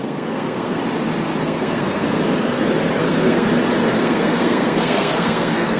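City bus passing close by, its engine and tyres running as a steady drone with a low hum that swells as it goes past. About five seconds in, a loud hiss cuts in and runs for about a second.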